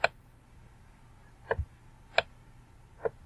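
Computer mouse clicking: about five short, separate clicks spread unevenly over four seconds, two of them close together about one and a half seconds in, as a shape is selected and dragged to resize.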